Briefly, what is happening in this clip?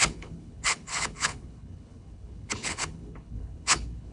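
Handling of a typed sheet of paper and an old typewriter. A run of light clicks and knocks comes first.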